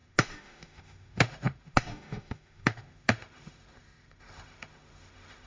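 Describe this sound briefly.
Handling and digging noises: a few light taps and clicks.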